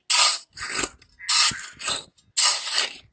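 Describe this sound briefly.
Small hand hoe scraping and digging into sandy soil in a series of irregular strokes, each a short burst of gritty noise with brief gaps between.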